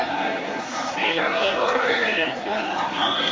Granjas México, Ciudad de México, D.F., Mexico - Fittipaldi Press Conference